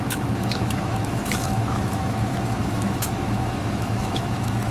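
A person chewing a mouthful of pizza close to the microphone, with scattered wet mouth clicks, over a steady low background hum.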